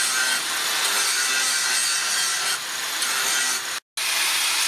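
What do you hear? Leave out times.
Angle grinder grinding the steel blade of a hand-forged knife, a dense rasping grind in long stretches that break off abruptly several times.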